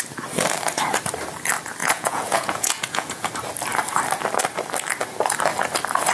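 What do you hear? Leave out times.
Close-up eating sounds of a chocolate-coated ice cream bar with chopped nuts: the hard chocolate shell crackling and crunching as it is bitten and chewed, with wet mouth clicks and smacks.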